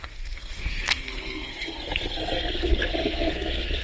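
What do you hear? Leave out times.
Water noise heard through an underwater camera: a steady, muffled wash with a few sharp clicks.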